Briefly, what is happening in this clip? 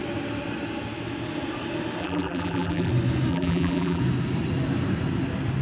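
Double-deck electric passenger train running along the tracks.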